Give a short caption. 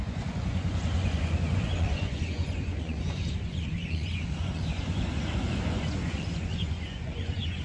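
A steady low engine hum throughout.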